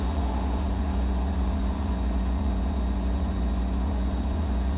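Car-audio subwoofers in a pickup truck playing a loud, steady, deep bass tone held at one pitch, with faint overtones above it.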